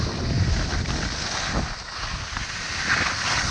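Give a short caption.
Wind noise on the microphone while skiing downhill.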